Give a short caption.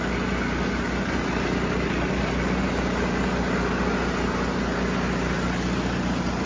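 Husqvarna snowblower's petrol engine running steadily.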